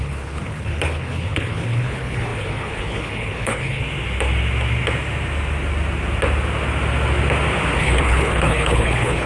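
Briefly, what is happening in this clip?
Scattered small clicks and ticks, about ten over the stretch, as a small PCB potentiometer is handled and worked by hand during cleaning, over a steady background hiss and low hum.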